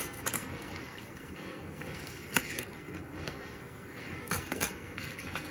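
A few light clicks and taps, scattered over several seconds, as chopped onion and carrot pieces are set into the stainless-steel inner pot of an Instant Pot, over faint room noise.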